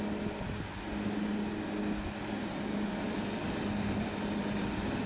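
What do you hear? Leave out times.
Wheel loader's diesel engine running steadily with a constant low hum while it pushes snow with a plow blade.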